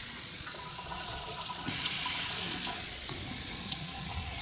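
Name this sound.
faucet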